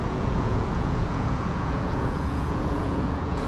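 Street traffic ambience: a steady low rumble of cars on the road.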